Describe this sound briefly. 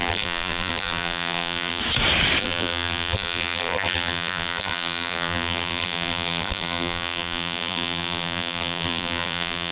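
Classic cross-country skis (Fischer Twin Skin) sliding and scraping over thin, trampled snow on a paved path.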